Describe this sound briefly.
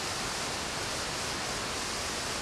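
Steady rush of a waterfall and mountain stream, an even hiss of falling and running water.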